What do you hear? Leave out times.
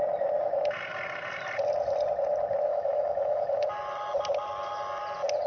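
Huina RC toy excavator's electric motors and gears whining steadily as it swings and lifts its bucket out of the water, the pitch changing several times as other motions engage.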